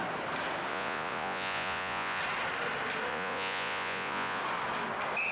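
Ice hockey rink noise: a steady wash of skates scraping the ice, spectators' voices, and sticks and puck knocking. Near the end a referee's whistle starts, one steady high note, as play stops in a scramble at the net.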